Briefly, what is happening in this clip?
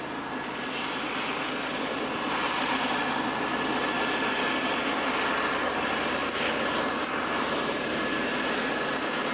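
Several BNSF diesel-electric freight locomotives running under power, their engine noise growing steadily louder as they approach and pass.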